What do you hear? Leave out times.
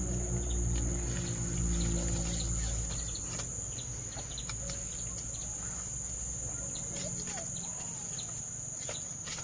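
Insects singing one steady, high-pitched note.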